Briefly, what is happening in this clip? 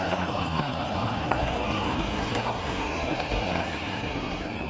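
Pickup truck towing an enclosed trailer driving past on a dirt drive: engine and tyre noise swelling as it comes close.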